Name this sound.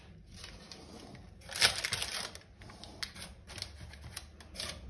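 baking paper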